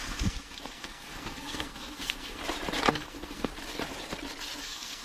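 Trek Supercaliber mountain bike climbing a rocky trail: tyres crunching over stones with irregular knocks, two louder ones about half a second and two and a half seconds in, over a low wind rumble on the microphone.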